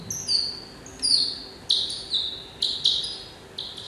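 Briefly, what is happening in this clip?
Slowed-down playback of a northern free-tailed bat (Chaerephon jobensis) recording: about a dozen short chirps, each falling in pitch, in an irregular series. They are calls elicited by an Autobat acoustic lure, presented as a sequence of social calls.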